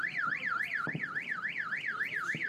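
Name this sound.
car alarm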